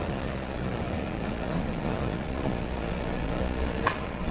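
A steady rushing, rumbling background noise, with one sharp metal clank about four seconds in as a crewman climbs down through a steel deck manhole.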